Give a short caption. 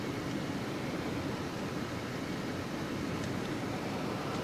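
Car driving, heard from inside the cabin: a steady road and engine noise.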